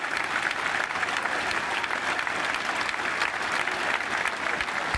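Large stadium crowd applauding steadily in tribute, many sharp claps close by, with a couple of dull low thumps near the end.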